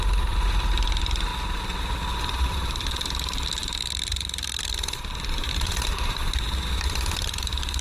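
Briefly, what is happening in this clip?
Junior dirt kart's small engine running hard at racing speed, heard onboard with heavy wind rumble on the microphone.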